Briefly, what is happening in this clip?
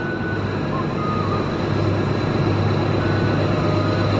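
Diesel locomotive and its train passing close by.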